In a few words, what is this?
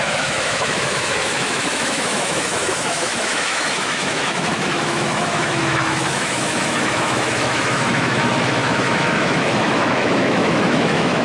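steam train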